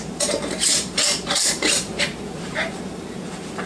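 Metal canning band being screwed onto a glass pint mason jar over its lid: a quick run of short scraping clicks of the metal threads turning on the glass for about two seconds, then only a couple of faint ones. The band is turned to fingertip-tight before the jar goes into the water bath.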